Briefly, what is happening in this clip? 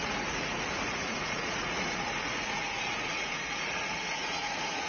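Corded electric drill with a large core bit running steadily as it bores a hole through a wall: a loud, even grinding noise with a steady whine on top.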